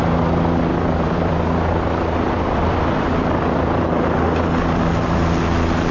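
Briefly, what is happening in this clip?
Helicopter in flight, its engine and rotors making a steady drone with a low hum.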